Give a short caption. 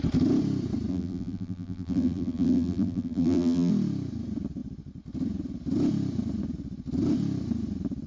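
Honda CBR500R parallel-twin engine running through an aftermarket KO Lightning slip-on exhaust.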